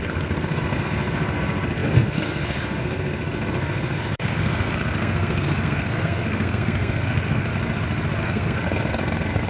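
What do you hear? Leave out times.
Small fishing boat's engine running steadily while the boat is under way.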